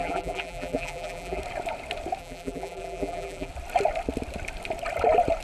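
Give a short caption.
Underwater sound picked up by a GoPro in its waterproof housing while snorkeling: a steady muffled rush of moving water with scattered light clicks.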